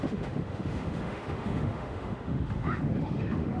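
Sea water sloshing and lapping at the surface, close to the microphone, with wind buffeting the microphone: a steady noisy wash.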